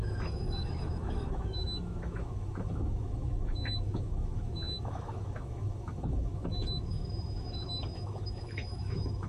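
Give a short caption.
Low steady hum of an idling boat engine, with scattered knocks and clunks from boats and gear.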